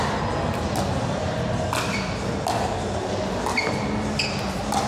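Pickleball paddles striking the plastic ball in a soft dinking rally: a series of sharp pocks, each with a short ping, about half a second to a second apart.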